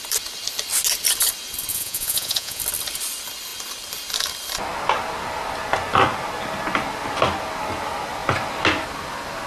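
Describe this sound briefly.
Scattered light clicks and taps of a soldering iron and hands against a hard ABS plastic part as its edges are smoothed.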